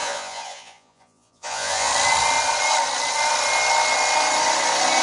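Electric fillet knife cutting a sail catfish fillet, its motor running with a steady whine. It winds down and stops about a second in, then starts again and keeps running.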